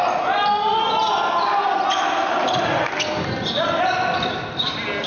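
A basketball bouncing on a hardwood gym floor during play, in a series of sharp echoing thuds, with players calling out over it and a shout of "and one" near the end.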